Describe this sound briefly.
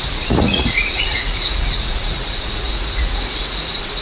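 Outdoor ambience of many small birds chirping over a steady high insect drone.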